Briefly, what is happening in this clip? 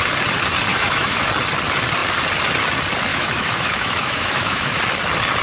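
Steady engine drone of the aircraft carrying the camera, heard on board.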